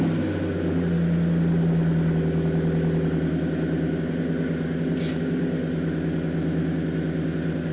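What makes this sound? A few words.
truck engine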